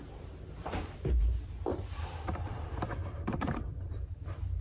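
Handling noise: a dull thump about a second in, then several light clicks and taps of small steel rifle-bolt parts being handled.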